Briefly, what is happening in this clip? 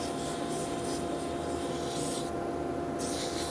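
150-grit abrasive paper rubbing against a wooden bottle stopper spinning on a lathe at about 700 rpm: a steady sanding hiss over the even hum of the lathe and dust extractor.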